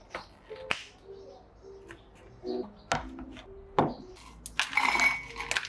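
Clicks of a plastic dome lid pressed onto a plastic cup, then knocks as a glass mug is set down on the counter. About four and a half seconds in, ice cubes are tipped from a scoop into the glass mug in two loud clattering pours, with the glass ringing.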